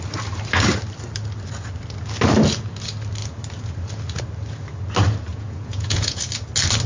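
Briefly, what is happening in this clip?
Cardboard trading-card boxes being torn open and their wrapped card packs pulled out and set down: scattered short tearing and crinkling sounds with light thumps.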